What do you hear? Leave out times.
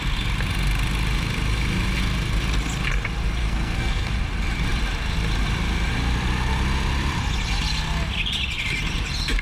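Rental go-kart engine running hard under the seat, heard from the kart itself as it laps, with a steady low rumble.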